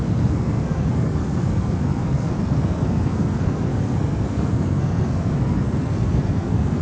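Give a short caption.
Steady pink noise: an even, unchanging rushing hiss weighted toward the low end.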